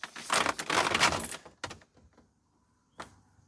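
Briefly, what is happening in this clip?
A thin plastic dash cap being pressed and slid by hand over a pickup's dashboard: a run of scraping rubs and thunks.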